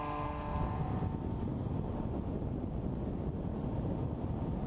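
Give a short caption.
Wind buffeting the onboard camera's microphone on a large RC glider in flight, with the glider's electric motor and propeller whining in brief bursts.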